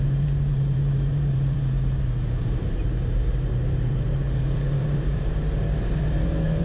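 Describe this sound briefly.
A 1989 Chevrolet Chevette 1.6 SL's four-cylinder engine being driven, heard from inside the cabin over steady road noise.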